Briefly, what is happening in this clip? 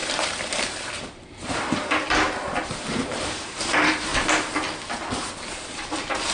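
Nylon camera backpack being handled as its built-in rain cover is pulled out and drawn over it.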